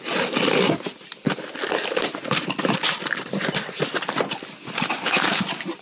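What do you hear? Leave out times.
Scissors cutting through the packing tape and cardboard of a shipping box, with scattered sharp snips and short tearing scrapes.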